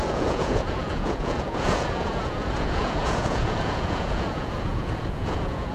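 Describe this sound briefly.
Gale-force wind buffeting the microphone: a heavy, gusting rush of noise, strongest in the low end.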